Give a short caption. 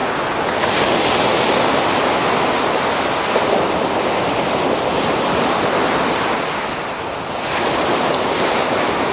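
Small waves breaking and washing up a sandy beach.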